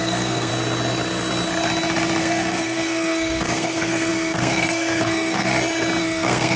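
Electric hand mixer running steadily on high speed, its twin beaters whirring through thick cake batter with a constant motor hum.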